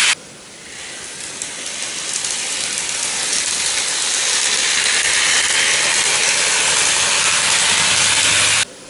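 N-gauge model of an Osaka Municipal Subway 60 series train running on the track, its motor whirring and wheels rolling on the rails as an even hiss with a low hum. It grows steadily louder as the train moves off from the platform and comes closer, and cuts off abruptly near the end.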